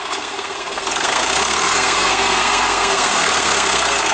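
Swaraj 744 FE tractor's three-cylinder diesel engine running steadily, then revving up about a second in and holding there, louder, under heavy load. The rear tyres are digging into loose sand while it pulls a loaded trolley.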